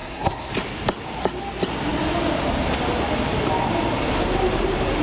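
A kitchen knife chopping through soondae onto a wooden cutting board, six quick knocks about three a second, stopping about two seconds in. After that, a steady background of market chatter.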